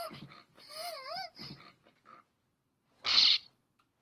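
An anime girl's high-pitched voice making wavering 'ooh' sounds, several short calls over the first two seconds with the pitch sliding up and down. About three seconds in comes a short, loud breathy burst of noise.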